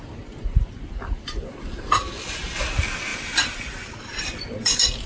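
An African elephant's trunk dragging and rubbing over a tent's canvas roof: rustling and scraping, with scattered sharp clicks and knocks. The loudest is a quick cluster of clicks about four and a half seconds in.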